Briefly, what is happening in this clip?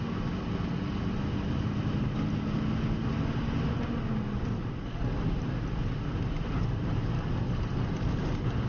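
Engine and road noise of a moving vehicle, heard from inside it: a steady low hum with tyre and wind noise.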